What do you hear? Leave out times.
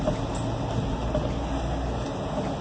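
Bara dough deep-frying in very hot oil.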